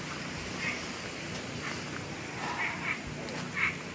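A few short animal calls, about one a second, over a steady low rumble.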